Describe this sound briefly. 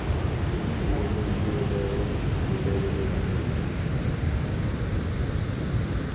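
Steady rushing noise of wind buffeting the microphone, mixed with the distant sound of falling water from the waterfall.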